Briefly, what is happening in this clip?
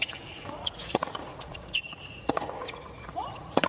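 Tennis rally on a hard court: the ball struck back and forth with rackets in a string of sharp pops, with short squeaks of tennis shoes between shots.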